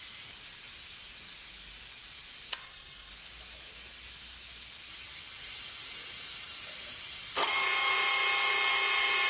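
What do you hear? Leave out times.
Wilton 2456 geared-head drill press running: after a faint hum and a single sharp click.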